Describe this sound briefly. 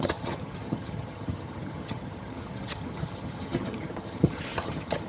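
Baby cinnamon capuchin monkey scrambling about on a plush blanket and against a mirror: scattered light taps and rustles, busiest late on.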